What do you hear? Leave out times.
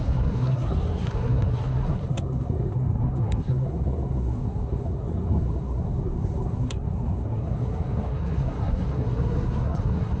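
Steady low rumble and hum of a car driving, heard from inside the cabin, with a few faint clicks.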